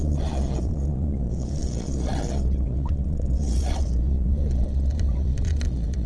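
Wind buffeting the microphone in a heavy, steady rumble, with water sloshing and lapping close by in hissy bursts every second or so. A quick run of faint clicks comes about three-quarters of the way through.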